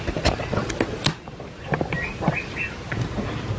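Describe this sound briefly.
Scattered light clicks and knocks in a small room.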